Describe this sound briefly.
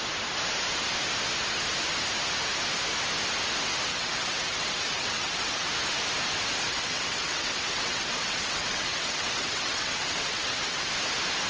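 KSLV-II 7-ton-class kerosene and liquid-oxygen rocket engine, unit No. 2, firing steadily in a long-duration hot-fire test. Its exhaust makes a loud, even rush of noise that does not change, strongest in the high range.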